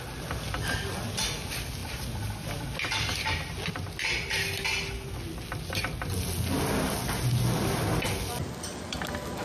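Metal spatulas scraping, tapping and clanking on a cast-iron griddle as fried rice is chopped and stirred, with two sharper clanks about two and a half and three and a half seconds in.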